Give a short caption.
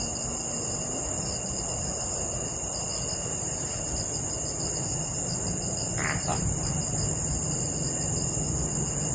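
Steady night chorus of crickets and other insects, a continuous high shrill.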